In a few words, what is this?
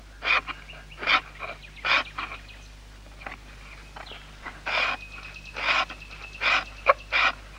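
hand tool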